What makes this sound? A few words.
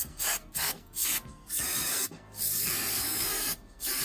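aerosol spray can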